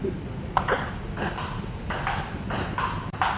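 Table tennis rally: the celluloid-type ball clicking as it bounces on the Donic table and is struck by the rubber paddles. A quick, irregular series of sharp light clicks begins about half a second in.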